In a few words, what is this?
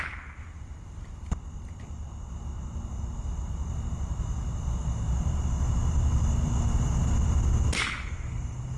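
rifle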